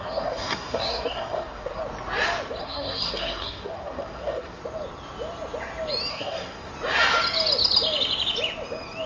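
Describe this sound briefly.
Birds calling in a garden.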